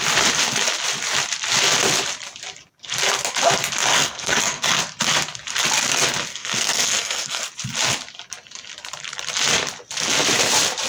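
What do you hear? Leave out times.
Plastic parcel wrapping and tape crinkling and tearing in irregular bursts as they are slit and pulled open off a cardboard box.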